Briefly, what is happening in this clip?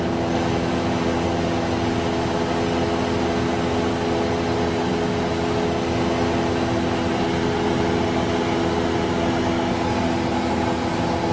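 Cessna 172N Skyhawk II's four-cylinder Lycoming piston engine and propeller running steadily in cruise flight, heard from inside the cabin as a constant drone with a few steady tones.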